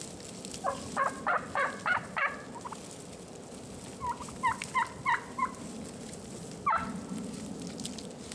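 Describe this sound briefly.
Wild turkeys calling.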